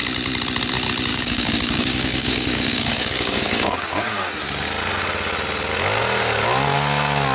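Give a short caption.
Stihl MS 211 two-stroke chainsaw running at high revs while cutting through a log on a test cut after its carburettor was cleaned.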